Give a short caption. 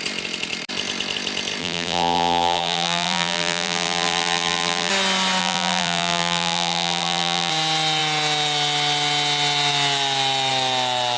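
Stihl MS 271 two-stroke 50cc chainsaw running on a dyno.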